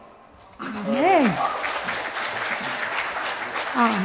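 The choir's last sung note dies away to near silence, then about a second in the audience starts applauding and keeps on clapping. A short call that rises and falls in pitch sounds over the start of the applause.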